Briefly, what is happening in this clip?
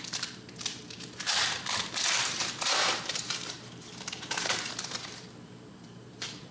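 Foil wrapper of a 2010 Panini Classics football card pack being torn open and crinkled by hand.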